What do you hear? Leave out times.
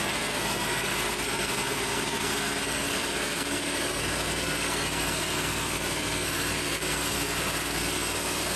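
Band sawmill running steadily as its blade rips lengthwise through a large mahogany log: an even machine hum with a thin high whine.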